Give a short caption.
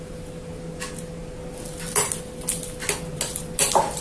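Steel wire balloon whisk clicking and scraping against the bowl in irregular strokes as it creams soft butter with brown sugar.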